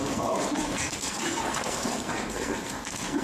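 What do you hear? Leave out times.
A horse's hoofbeats on the sand footing of an indoor arena as it trots and canters.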